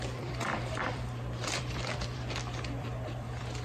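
A few soft knocks and taps in the first two seconds as a cradled wooden painting board is handled on a cake spinner, over a steady low hum.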